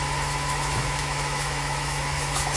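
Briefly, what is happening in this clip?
Small electric motor of a bubble machine humming steadily, with a few scattered sharp clicks and taps.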